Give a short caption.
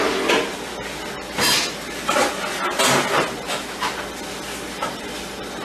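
Hand-handling of rough twine while tying macrame knots.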